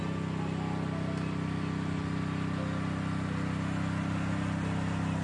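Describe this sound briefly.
Engine of a Hansung tracked crawler carrier running steadily as the machine drives by on its rubber tracks, growing a little louder as it approaches.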